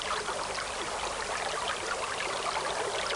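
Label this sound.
trickling liquid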